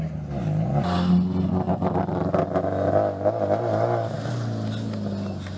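Rally car's engine revving as the car pulls away and accelerates up the road, its note rising and falling with the throttle and growing fainter near the end as it drives off.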